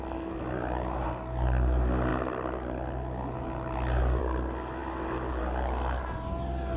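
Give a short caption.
Electric motor and main rotor of a SAB Goblin 770 RC helicopter in flight: a steady whine with blade swish.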